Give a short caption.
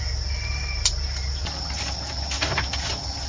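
A steady high-pitched chorus of crickets runs throughout.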